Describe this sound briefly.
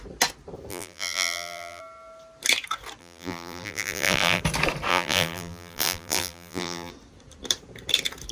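Raw eggs being cracked one after another against a plastic container, with sharp cracks, shells clicking onto a plate and small knocks of handling at irregular intervals.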